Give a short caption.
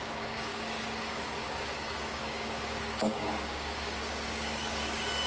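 Carpenter's hammer striking the handle of a wide timber chisel to cut a joint into a wooden beam.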